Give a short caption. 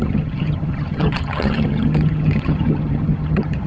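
Wind buffeting the microphone and water splashing and sloshing beside a fishing kayak's hull as a hooked yellowfin tuna thrashes at the surface.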